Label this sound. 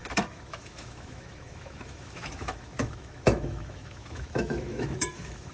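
simmering sauce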